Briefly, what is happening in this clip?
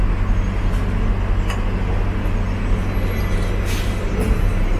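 Hong Kong double-decker tram running along the street: a steady low hum and rumble.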